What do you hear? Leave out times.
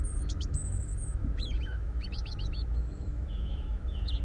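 European robin calling: short high chirps and twittering notes scattered throughout.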